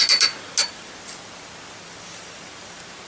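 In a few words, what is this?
ratchet wrench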